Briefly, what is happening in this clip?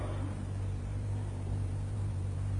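Steady low electrical hum.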